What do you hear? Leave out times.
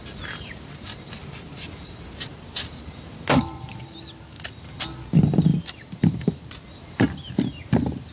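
Green bananas being peeled with a small knife: a string of sharp clicks and snaps as the blade cuts and lifts the peel.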